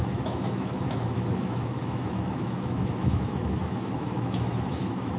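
A steady low mechanical hum, with a few faint ticks.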